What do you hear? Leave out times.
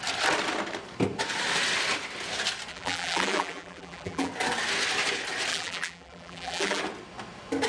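Half-dice ice cubes being scooped out of an ice machine's bin with a plastic scoop and dumped into a plastic bucket, over and over.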